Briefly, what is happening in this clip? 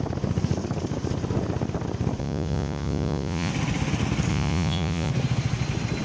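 Motorcycle engine running steadily while riding, with wind buffeting the microphone.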